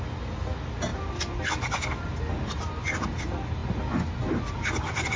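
Metal screw caps clicking and clinking against small glass bottles as they are set on and twisted closed, a scattered run of light taps, some with a brief ring, over a steady low hum.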